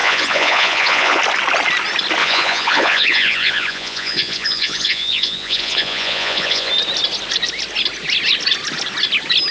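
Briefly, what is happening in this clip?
A flock of helmeted guineafowl calling.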